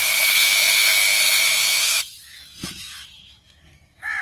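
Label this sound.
rotary tool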